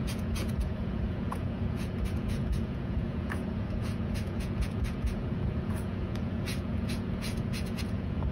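Soft dabbing and rubbing of a small ink pad pressed through a plastic stencil onto paper, with scattered light taps and clicks as the mini ink pads are handled and set down on the table.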